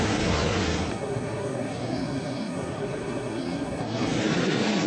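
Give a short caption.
Steady rushing noise of surf and wind on a shoreline.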